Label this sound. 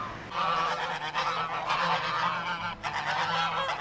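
goose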